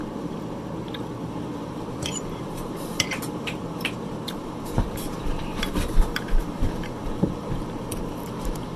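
Close-up eating sounds: a metal fork clicking and scraping on a plate and mouth-closed chewing, with a run of sharp clicks in the middle and soft thumps and clicks in the second half, over a steady low hum.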